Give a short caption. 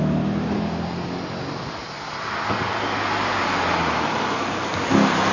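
Lexus IS F's 5.0-litre V8 driven hard past the roadside several times, its engine note climbing in pitch and dropping back again and again as it accelerates out of corners and changes gear, with tyre and road noise under it.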